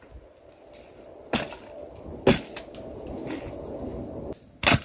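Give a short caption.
Sharp cracks of wood, about six of them at uneven intervals.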